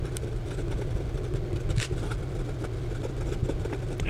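Fountain pen with a medium Jowo steel nib writing quickly on notebook paper: faint scratching of the nib on paper with a few light ticks, over a low steady hum.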